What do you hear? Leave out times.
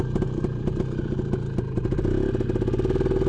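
Off-road motorcycle engine running under load while the bike rides through a muddy rut.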